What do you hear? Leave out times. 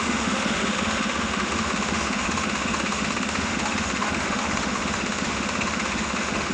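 Swaraj 735 FE tractor's three-cylinder diesel engine idling steadily, with an even firing beat.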